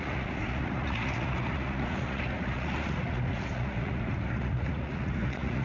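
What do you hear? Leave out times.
Ice hockey rink ambience heard from behind the net: a steady rushing noise.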